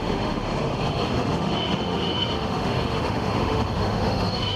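Steady noise of busy road traffic going past, with faint high-pitched squeals now and then.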